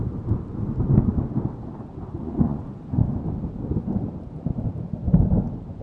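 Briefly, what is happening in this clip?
A thunderclap.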